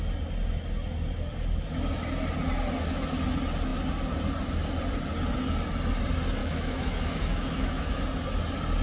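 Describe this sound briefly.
Deep, steady rumble of a railway engine running at the station.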